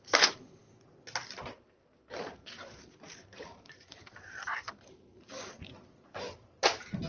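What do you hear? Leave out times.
Classroom sounds while students copy notes: scattered taps, clicks and rustles of pencils, paper and people shifting.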